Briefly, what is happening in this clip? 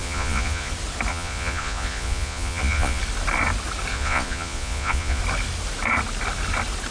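Water sounds of a Hobie Revolution 16 kayak being paddled.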